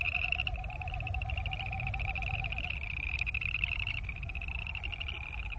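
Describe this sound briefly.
A chorus of boreal chorus frogs.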